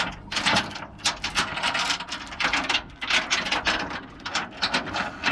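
Steel anchor chain clanking and rattling against the aluminum bow of a skiff as it is unhooked and paid out over the side, a quick irregular run of metallic clanks.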